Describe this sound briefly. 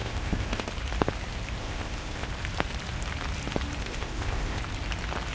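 Gentle autumn rain falling steadily, with many separate drops striking close by as sharp little ticks over the even hiss of the rainfall.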